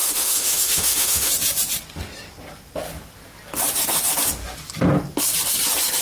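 Toothbrush bristles scrubbing baking soda paste into the rubber midsole of a white Nike Air Force 1 trainer: quick back-and-forth strokes, several a second. The strokes stop for about a second and a half near the middle, and a single knock comes about five seconds in.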